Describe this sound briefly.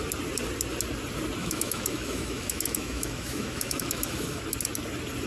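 Light, sharp clicks from a Shimano Soare XR spinning reel being handled, coming in irregular clusters of a few at a time, over a steady low background noise.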